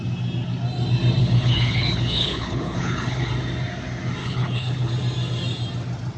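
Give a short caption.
Roadside traffic noise: a steady engine hum with motor vehicles moving along the road.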